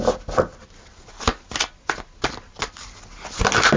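Tarot cards being shuffled by hand: a series of short, separate snaps and taps of the cards, with a quicker flurry near the end.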